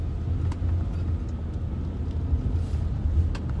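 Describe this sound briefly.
Car running, heard from inside the cabin: a steady low engine and road rumble.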